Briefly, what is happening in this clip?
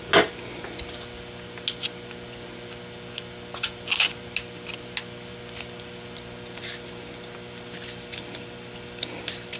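Small metal parts of a chainsaw oiler clicking and tapping as they are handled and fitted together by hand.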